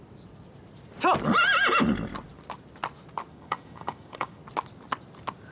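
A horse whinnies loudly about a second in. Then its hooves clip-clop in a steady rhythm of about four hoofbeats a second as it moves off.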